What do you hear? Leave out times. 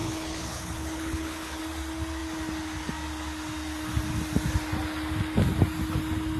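Fortador steam-cleaning machine running with a steady hum and a constant tone.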